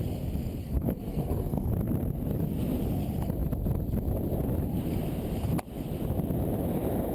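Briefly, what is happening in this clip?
Airflow buffeting an action camera's microphone in paraglider flight: a loud, steady low rumble of wind noise.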